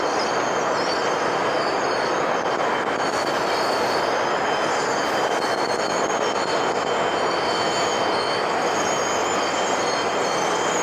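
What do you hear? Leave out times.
GO Transit bilevel coaches rolling slowly through the station's switches, steel wheels squealing with a wavering high tone over a steady rumble.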